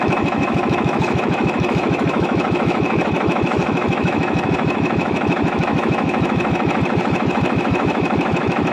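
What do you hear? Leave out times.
Small engine of an outrigger fishing boat running steadily at an even speed, a fast regular putter.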